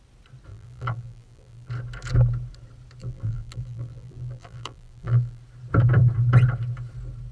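Irregular knocks and thumps on a jon boat's hull and gear as a hooked catfish is brought alongside and landed. The strongest knock comes a little over two seconds in, and a cluster follows near the end.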